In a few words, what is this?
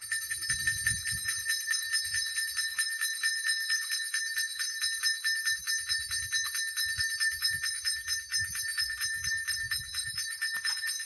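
altar bell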